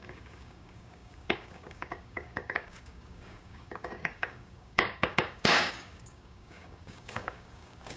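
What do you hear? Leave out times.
Flintknapping: a stone rubbed in short rasping strokes along the edge of a stone preform, with light clicks and taps of stone on stone in between.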